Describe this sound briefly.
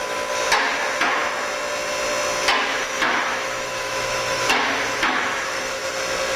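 Titan 9K Elite two-post car lift raising a vehicle: its 220-volt aluminium electric-hydraulic power unit runs steadily.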